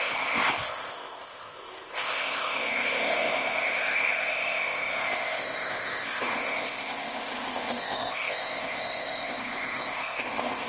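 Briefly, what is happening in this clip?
Battery-powered electric chainsaw cutting through a log, its motor giving a steady whine.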